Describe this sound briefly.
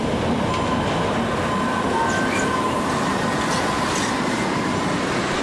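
A diesel works shunting locomotive passes hauling an empty train of double-deck car-transporter wagons, with steady rumbling and rolling wheel noise from the wagons.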